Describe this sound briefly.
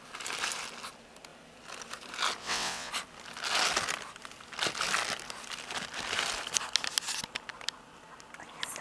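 A Shih Tzu digging and nosing in a plastic bag.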